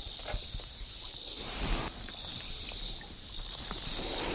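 Insects buzzing in a high, even drone that swells and fades about once a second.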